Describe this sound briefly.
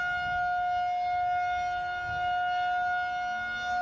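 Federal Signal 2001-130 rotating outdoor warning siren sounding a steady, loud single pitch: the Alert signal of its monthly test. Its loudness swells and dips as the rotating horn sweeps around.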